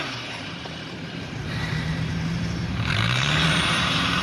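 UAZ 4x4's engine, the vehicle stuck in a muddy rut: the revs drop at the start, hold steady at a low speed, then climb again about three seconds in with a louder rush as it tries to power out.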